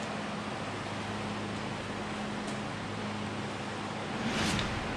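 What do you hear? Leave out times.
Steady electric hum and air rush of a shop ventilation fan.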